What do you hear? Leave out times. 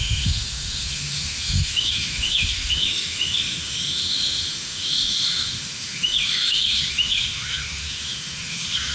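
Songbirds singing outdoors.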